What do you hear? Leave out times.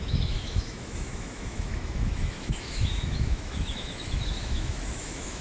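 Outdoor ambience: uneven low wind rumble on the microphone.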